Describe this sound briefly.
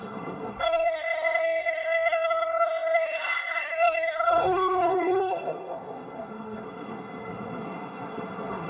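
High-speed electric train sounding its horn.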